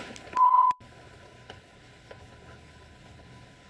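A single short, steady, high beep about half a second in, a censor bleep laid over the soundtrack, ending in an abrupt cut. After it comes quiet room tone with a few faint clicks.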